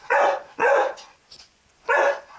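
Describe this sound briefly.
St Bernard puppy barking in short, sharp barks, about eight of them in pairs and a triple, as it tries to get a chew away from another dog.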